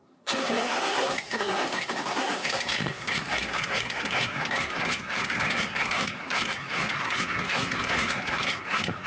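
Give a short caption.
A 7.3 L International/Navistar IDI non-turbo V8 diesel cold-starting.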